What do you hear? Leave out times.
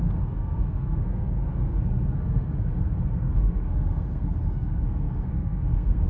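Cabin noise of a 2002 Lexus IS300 cruising: its 3.0-litre inline-six and the road make a steady low rumble.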